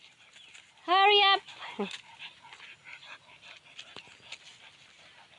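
A single loud, wavering cry from a farm animal about half a second in, lasting about half a second, followed by a brief lower falling sound. After that come only faint scattered ticks and rustles of walking over dry, leafy ground.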